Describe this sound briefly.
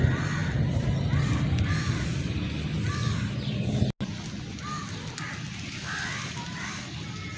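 Crows cawing in short, repeated calls, several overlapping.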